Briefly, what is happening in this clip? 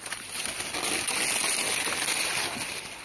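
Dry corn leaves and stalks rustling and crackling as people push through a cornfield on foot, with footsteps on the dirt path.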